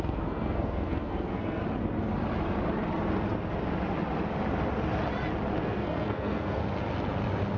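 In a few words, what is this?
aircraft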